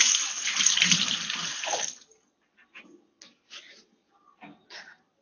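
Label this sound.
hiss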